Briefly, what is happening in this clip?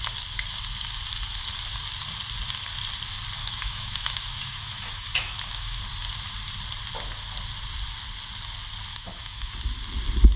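Chopped onions frying in hot oil in a frying pan, being browned: a steady sizzle with scattered crackles that eases slightly over time.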